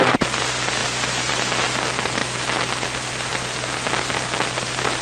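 Steady hiss with faint crackle and a low steady hum from an old film soundtrack, after a voice trails off in the first half second.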